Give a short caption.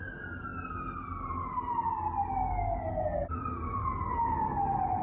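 Emergency vehicle siren wailing.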